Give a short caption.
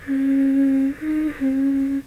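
A woman softly humming a slow lullaby-like tune, about four held notes.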